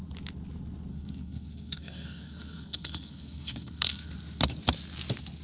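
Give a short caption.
Small boat's motor running steadily at trolling speed as a low hum.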